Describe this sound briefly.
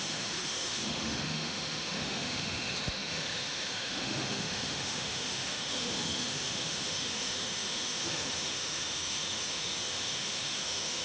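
Steady hiss and hum of running factory machinery, with a few short metal knocks from tools being handled on the machine's cutting die.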